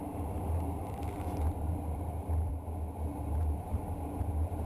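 Express train running through the Seikan Tunnel, heard from inside the carriage: a steady, loud, low rumble of wheels on rail.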